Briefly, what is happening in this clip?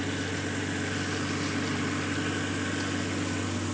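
Diesel engine of tracked logging machinery running steadily at constant speed, a low even drone.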